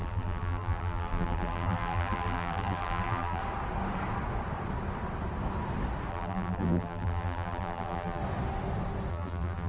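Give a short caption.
Steady road traffic of cars, trucks and buses in the lanes alongside, a continuous low engine and tyre rumble.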